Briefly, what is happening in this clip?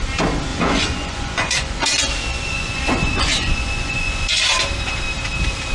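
Press brake bending sheet metal in a fabrication shop.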